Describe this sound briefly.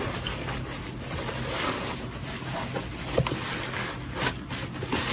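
Plastic bubble wrap crinkling and rustling, full of small crackles, as a bubble-wrapped item is pulled out of a cardboard box.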